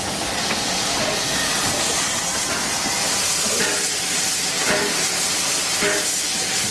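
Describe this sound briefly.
Steam locomotive hissing steam continuously.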